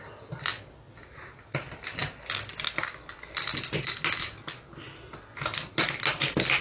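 A small padlock and its key being handled at a cabinet knob: irregular light metallic clinks and clicks, thickening toward the end.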